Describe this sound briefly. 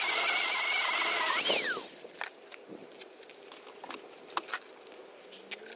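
Corded angle grinder cutting through a seized, rusted suspension bolt that would not undo. It runs in two long stretches.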